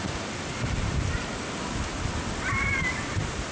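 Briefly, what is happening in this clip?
Wind buffeting the microphone in uneven gusts ahead of an approaching thunderstorm.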